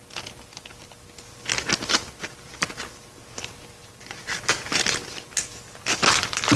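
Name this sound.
plastic bag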